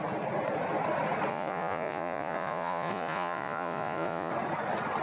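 Steady outdoor background noise, an even hiss with a few faint clicks; no distinct animal call stands out.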